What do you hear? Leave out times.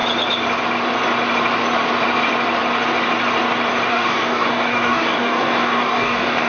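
Metal lathe running steadily with a whine from its motor and drive.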